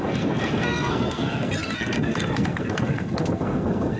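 Wind rumbling on the microphone, with short shouts and calls from players and spectators over it.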